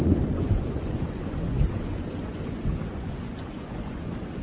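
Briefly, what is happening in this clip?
Steady rain with a long roll of thunder.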